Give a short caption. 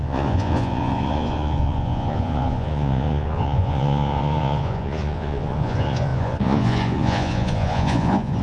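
Off-road race truck engines revving up and dropping off again and again as they run a dirt course, with voices in the background.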